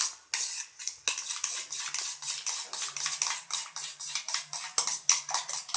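Hot oil crackling in a cast-iron pan: rapid, irregular pops over a steady sizzle that fills in after about a second and a half.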